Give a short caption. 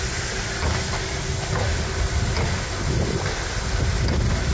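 Harz narrow-gauge steam locomotive 99 7237-3 (HSB class 99.23–24) standing and steaming: hiss of escaping steam around its cylinders over a low rumble, with a few sharp knocks at irregular intervals.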